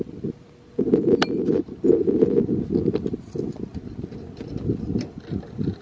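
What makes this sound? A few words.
wind noise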